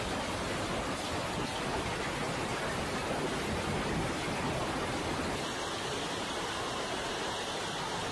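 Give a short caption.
Heavy hail pelting roofs and ground: a loud, dense, unbroken hiss.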